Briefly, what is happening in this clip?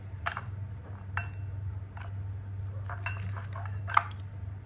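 Metal fork and spoon clinking and scraping against a ceramic bowl while instant fried noodles are mixed with their seasoning, in short irregular clinks, over a steady low hum.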